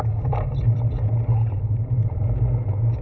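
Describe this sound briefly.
Traffic passing a stopped bicycle on a wet road.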